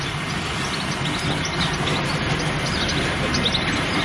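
A Class 150 diesel multiple unit approaching, its underfloor diesel engines a steady low drone that slowly grows louder as the train nears. Birds chirp now and then over it.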